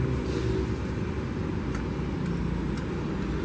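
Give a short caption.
Boeing 747-400 freighter's four jet engines rumbling on final approach.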